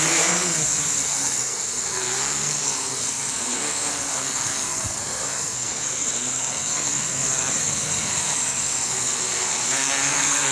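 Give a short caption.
DJI F450 quadcopter's four 950 kV brushless motors spinning 10x4.5 slow-flyer propellers, a continuous buzz whose pitch drifts up and down with throttle, over a steady high whine.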